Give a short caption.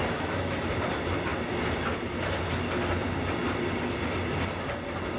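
Freight train of covered hopper wagons rolling past close by: a steady, loud clatter of steel wheels on the rails with regular clicks over the rail joints.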